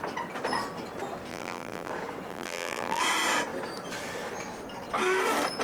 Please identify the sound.
Sound effects > Other
the creaking pier in the harbor during a sea storm. Olympus LS10 + Primo Łeba, Poland
creak, field-recording, sea